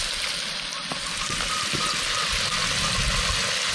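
Flour-coated fish pieces shallow-frying in hot oil in a wok: a steady sizzling hiss with small scattered pops.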